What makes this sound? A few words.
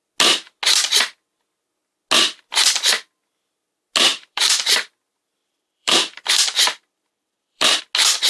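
dart blaster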